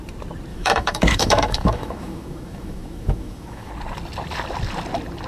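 A quick run of sharp knocks and clatter about half a second in, then a few single knocks: gear being handled on a fishing boat as a bass is played and a long-handled landing net is brought out.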